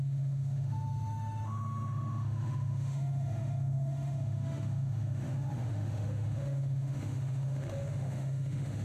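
KAI CC 205 diesel-electric locomotives hauling a Babaranjang coal train past at low speed, giving a heavy, steady engine drone with some clatter from the wheels. A few short high steady tones come and go in the first half.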